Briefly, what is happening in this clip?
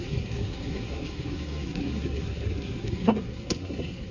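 Car cabin noise while driving on a wet road: a steady low rumble of tyres and engine with the hiss of rain.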